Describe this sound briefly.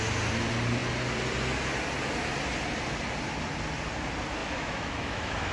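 Ferrari Roma's twin-turbo 3.9 L V8 heard over steady road and traffic noise.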